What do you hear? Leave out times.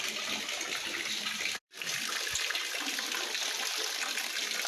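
Heavy rain falling steadily, a dense hiss of water splashing.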